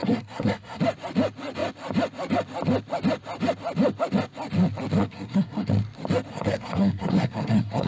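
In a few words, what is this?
hand saw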